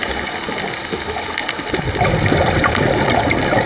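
Underwater sound picked up by the camera: a muffled low water rush that grows louder about two seconds in, with a few faint scattered clicks.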